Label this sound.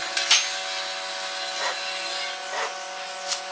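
hammer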